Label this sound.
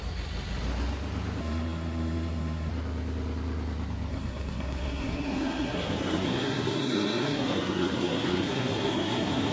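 car engine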